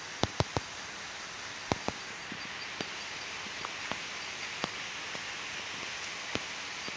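Steady faint hiss with light, sharp clicks scattered through it, three close together about half a second in: fingertip taps and handling on a smartphone's touchscreen while navigating.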